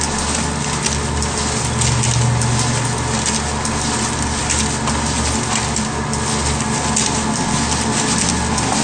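Handheld camera carried at a walk down a carpeted hallway: uneven low rumble from handling and steps over a steady hum, with faint irregular clicks.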